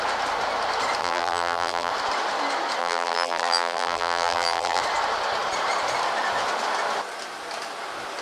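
A G scale model freight train, USA Trains American Series cars, rolls past with a steady clatter of its wheels on the track. The sound drops suddenly in level about seven seconds in.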